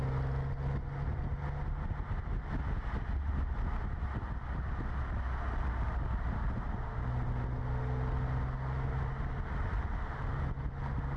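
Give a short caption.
Audi TT 3.2 V6 exhaust while driving, a steady low drone under loud road and wind rush. The drone swells and fades a few times.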